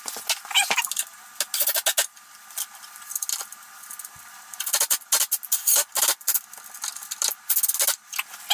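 Metal tools and hardware clinking and clattering in clusters of short knocks, with a quieter stretch in the middle, as parts are handled while refitting the rear of a snowmobile tunnel.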